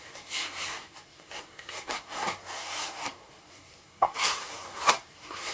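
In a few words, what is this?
drywall knife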